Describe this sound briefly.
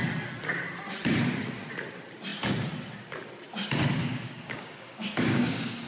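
Thuds of feet landing during repeated box jumps onto a wooden plyo box and back down to the rubber gym floor.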